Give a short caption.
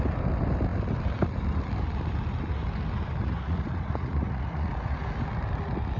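Military aircraft engine noise with a heavy low rumble.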